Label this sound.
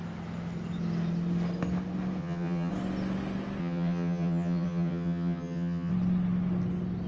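engine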